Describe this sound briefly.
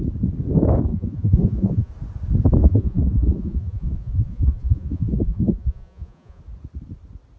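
Wind gusting across the microphone.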